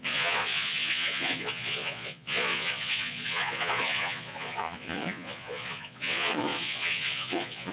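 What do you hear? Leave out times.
Hands swishing and rinsing okra, green chillies and tomatoes in a plastic basin of water: splashing and sloshing, with small knocks as the vegetables are stirred and lifted.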